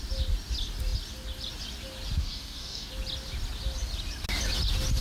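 Small birds chirping faintly and repeatedly over a low, uneven rumble of wind on the microphone. The wind and chirping grow louder near the end.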